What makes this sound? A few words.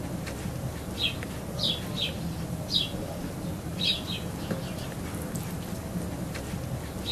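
bird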